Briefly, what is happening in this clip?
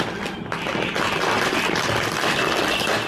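Plastic instant noodle packets crinkling and rustling as they are handled, a dense, continuous crackle.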